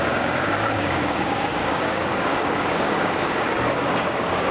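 Steady street and vehicle engine noise, with a jeepney passing close by.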